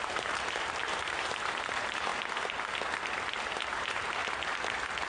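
Audience applauding, a dense and steady clapping of many hands.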